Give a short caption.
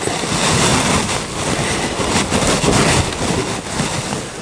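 Linen upholstery cloth rustling as it is pulled and smoothed over a padded chair seat.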